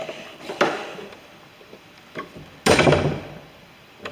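A few sharp knocks against the wooden pews: a light one about a second in, then a louder one near three seconds that echoes round the stone church.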